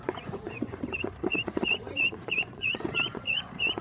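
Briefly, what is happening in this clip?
Ducklings feeding from a plastic basin, their bills tapping rapidly on the plastic as they peck up feed.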